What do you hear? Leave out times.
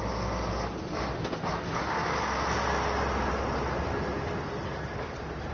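Heavy truck hauling an elephant transport crate, its diesel engine running as it drives slowly past.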